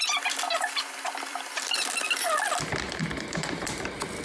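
Metal wire whisk clicking and scraping against a glass mixing bowl as dry flour is stirred: a quick, irregular patter of light ticks and taps, with a few faint squeaks.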